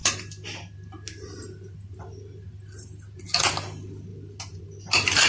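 Steel bowl and spoon clinking and scraping against a pressure cooker pot as coconut paste is tipped in. There is a tap at the start and a short scrape about three seconds in, then a quick run of sharp clinks and scrapes over the last two seconds.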